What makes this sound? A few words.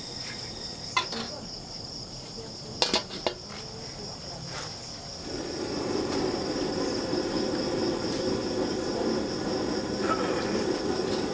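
gas burner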